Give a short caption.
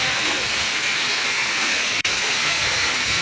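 Heavy rain with hail pelting down: a steady dense hiss with scattered low thumps.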